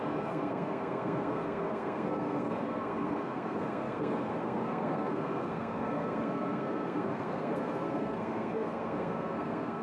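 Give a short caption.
Interior running noise of a JR East 205-series electric multiple unit, heard in motor car MoHa 205-612: a steady rumble of wheels on rails with a few steady humming tones over it. The train is running at an even speed.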